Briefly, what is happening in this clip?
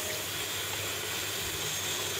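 Flour-coated pork cutlets frying in hot oil in a frying pan: a faint, steady sizzling hiss with a few small crackles.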